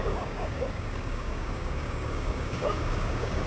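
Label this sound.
traffic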